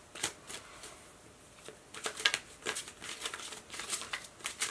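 A tarot deck being shuffled by hand: irregular runs of short card clicks and slaps, with a quieter pause about a second in.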